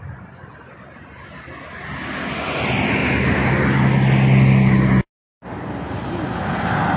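Motorway traffic going by: a vehicle approaches and passes with tyre noise and a steady low engine hum. The sound cuts off abruptly a little past four and a half seconds in, then another vehicle swells past and fades.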